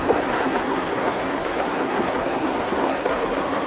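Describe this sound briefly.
Shallow river water rushing steadily over rock, with a few soft low thumps.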